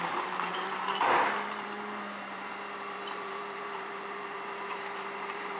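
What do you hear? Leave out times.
McNeilus M5 rear-loader garbage truck's diesel engine idling while bins are knocked against the hopper, with several sharp knocks.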